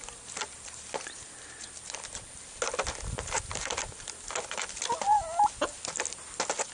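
Backyard hens pecking at cake on a hard tray: many quick, irregular taps of beaks on the tray, with a hen giving a short cluck about two-thirds of the way through.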